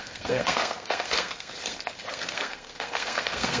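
Irregular crackling and scraping of a thin transparent plastic pot flexing and pumice pebbles shifting, as a gloved hand works a large orchid's root ball loose from the pot.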